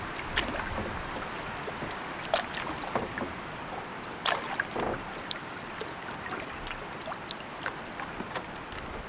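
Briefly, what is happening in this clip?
Water lapping and splashing around a canoe on the move, with many sharp, irregular drips and splashes over a steady wash of water.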